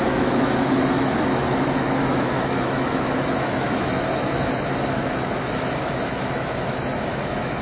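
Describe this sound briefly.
Case self-propelled forage harvester running steadily under load while chopping sorghum: diesel engine and chopping machinery with a steady hum, slowly growing fainter.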